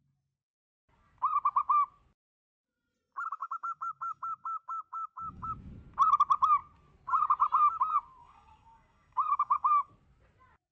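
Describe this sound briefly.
Zebra dove (perkutut) cooing.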